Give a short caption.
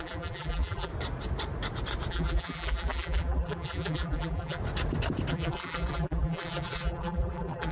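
Ferrocerium rod scraped hard with the spine of a knife to throw sparks onto fatwood shavings: many quick rasping strokes.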